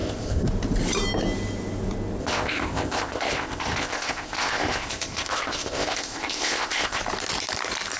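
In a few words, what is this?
teapot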